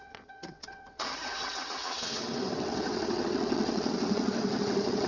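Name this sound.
diesel engine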